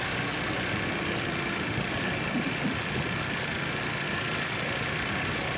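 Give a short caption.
Several ATV engines running steadily close by as the quad bikes ride in a group, with no clear revs or stops.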